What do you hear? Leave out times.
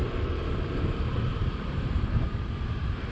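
Yamaha Neo scooter riding along, its small engine running steadily under the rumble of road and wind, with a faint whine that slowly rises and falls in pitch as the speed changes.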